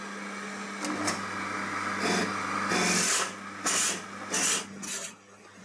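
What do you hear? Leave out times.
A drill press and its dust-extraction hood run with a steady machine hum.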